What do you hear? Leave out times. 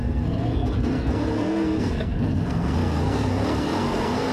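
Dirt-track race car engine heard from inside the car at racing speed, its pitch rising and falling as it revs.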